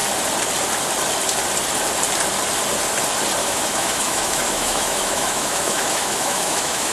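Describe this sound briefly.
Steady rain falling, an even hiss of many drops with a few louder single ticks here and there.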